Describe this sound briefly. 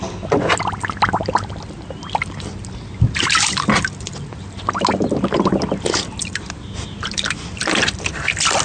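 A puppy blowing bubbles through her nose in the shallow water of a plastic kiddie pool and snapping at them with her mouth: irregular short splashes, bubbling and slurps.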